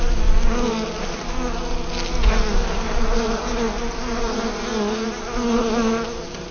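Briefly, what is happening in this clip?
Many honeybees at a hive buzzing together.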